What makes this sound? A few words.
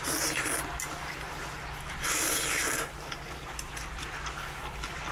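noodle slurping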